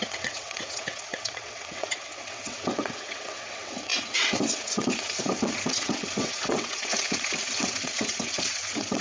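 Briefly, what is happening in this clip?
Split moong dal frying in oil with sliced onions and green chillies in a metal pot: a steady sizzle, with a spoon scraping and clicking against the pot again and again as it is stirred.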